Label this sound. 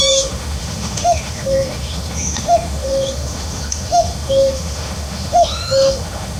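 cuckoo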